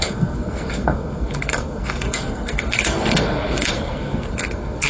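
Chinchilla nibbling and gnawing: a faint run of small, irregular crunchy clicks, several a second.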